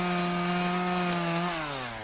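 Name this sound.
chainsaw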